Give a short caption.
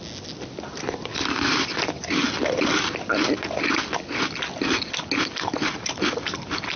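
Close-miked eating of fresh strawberries and Oreo cookies: wet biting and chewing with crisp crunches.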